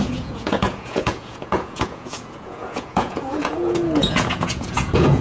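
A basketball bouncing on pavement in irregular knocks, the loudest thump about five seconds in. A single short, low call rises and falls about four seconds in.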